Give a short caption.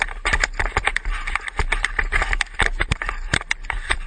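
Handling noise from a camera fixed to a wooden stick carried in a dog's mouth.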